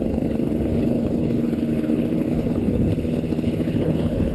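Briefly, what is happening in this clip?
2012 KTM 250 XCW single-cylinder two-stroke engine running.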